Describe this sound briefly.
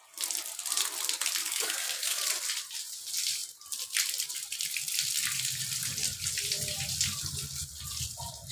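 Water pouring from a watering can over stacked plastic oyster-mushroom bags, splashing and running down them.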